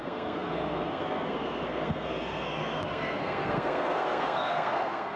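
Stadium crowd noise swelling as a chance goes in on the goalkeeper, loudest about three and a half to four and a half seconds in and then fading, with a few scattered whistles and a couple of dull thumps.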